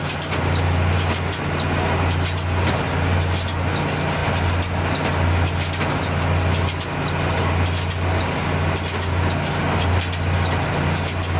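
A tractor's diesel engine running steadily at constant speed.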